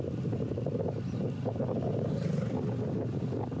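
Wind buffeting the microphone of a camera on a moving road bicycle: a steady, loud low rumble.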